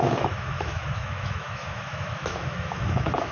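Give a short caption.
Calamansi and mangoes being handled in a plastic tub.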